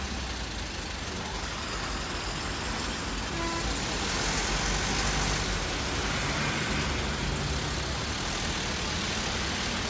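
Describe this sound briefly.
Road traffic heard from the open back of a moving truck: a steady low rumble of engines and road noise.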